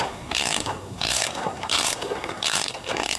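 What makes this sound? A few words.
ratchet wrench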